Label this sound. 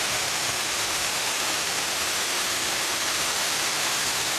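fountain firework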